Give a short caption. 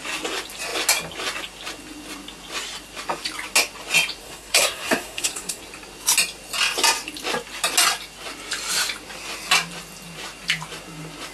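A spoon clinking and scraping against metal dinner plates while rice and dal are mixed and scooped up by hand: a string of irregular clicks and scrapes.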